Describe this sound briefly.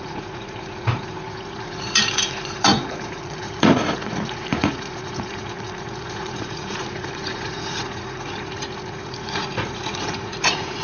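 Metal spoon stirring thick semolina halwa in a steel pot on the stove, with a low sizzle and sharp clinks of spoon on pot now and then, over a steady hum.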